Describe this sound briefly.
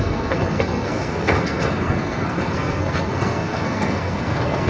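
Matheran Hill Railway's narrow-gauge toy train running along its track, heard from inside a moving carriage: a steady running noise of the carriages with occasional faint clicks from the wheels.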